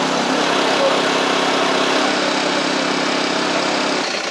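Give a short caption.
Fire engine diesel engines idling steadily.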